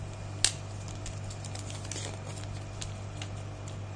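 Plastic earbuds charging case handled in the hands: one sharp click about half a second in, then lighter clicks and short rustles, over a steady low hum.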